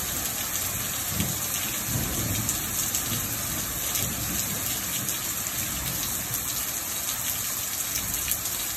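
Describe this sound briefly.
Steady rain falling on a wet porch and pavement.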